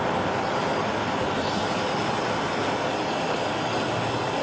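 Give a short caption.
Steady, loud machinery noise of an automated loudspeaker assembly line: an even rushing hiss with a faint low hum underneath.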